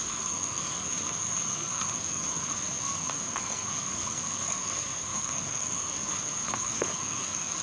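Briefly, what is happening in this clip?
Swamp insect chorus with a steady high-pitched whine and a lower steady hum, with a few sharp ticks.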